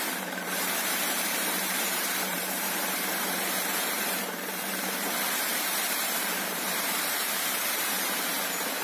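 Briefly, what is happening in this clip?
Sand sliding off the raised bed of a dump truck in a rushing hiss that swells and fades, with the truck's engine running steadily underneath.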